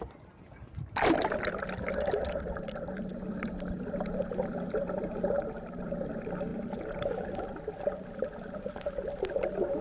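A sudden splash about a second in as the camera plunges into the sea, then steady muffled bubbling and gurgling heard with the microphone underwater.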